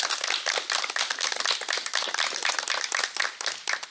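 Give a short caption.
A group of people applauding.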